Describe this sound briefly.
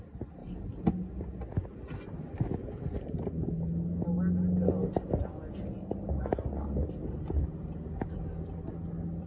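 Car-cabin hum with a steady low drone, overlaid by frequent small knocks and rustles from a hand-held phone microphone being handled, and faint muffled voices.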